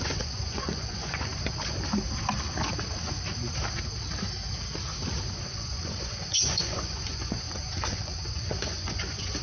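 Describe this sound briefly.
Steady high-pitched drone of forest insects, with a few scattered sharp clicks.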